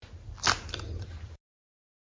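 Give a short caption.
Hands squeezing and pulling at a foam squishy toy.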